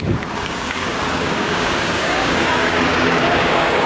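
Steady crowd hubbub of many indistinct voices, with a few distant voices rising faintly out of it in the second half.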